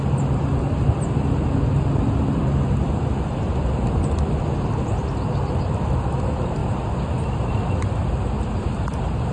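Steady low rumble of a vehicle engine idling, with a faint steady hum.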